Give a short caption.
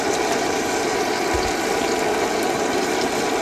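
Portable gas camping burners running with a steady hiss under a pot of stew and a frying pan of bacon rolls.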